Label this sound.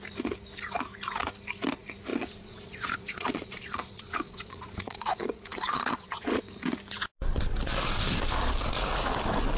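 ice chewing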